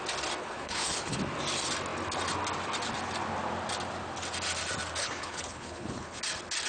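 American Pit Bull Terrier rooting and chewing at a deer carcass's fur: continuous rubbing and rustling with short scraping bursts, and a few louder sharp noises near the end.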